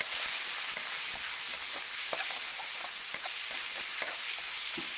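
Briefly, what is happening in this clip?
Pork pieces sizzling steadily in hot oil with sautéed onion and garlic in a pan. They are stirred, with scattered short taps and scrapes against the pan.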